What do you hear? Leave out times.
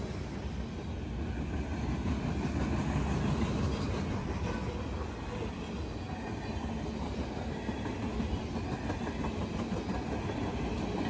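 Freight cars (covered hoppers and a tank car) rolling past at close range.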